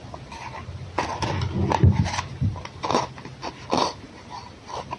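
An animal crunching and chewing food in irregular bites, starting about a second in.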